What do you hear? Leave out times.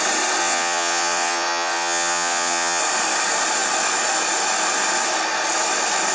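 PMR V-twin double-acting oscillating steam engine running fast on steam, a steady hissing whir.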